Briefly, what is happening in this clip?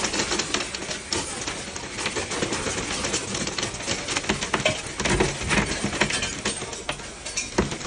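Wet concrete discharging from a concrete pump's ribbed delivery hose into stair formwork: a continuous, dense clattering and splattering.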